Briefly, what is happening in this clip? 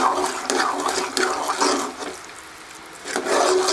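Steel ladle mashing cooked rice in an aluminium pressure cooker, in repeated scraping strokes against the pot.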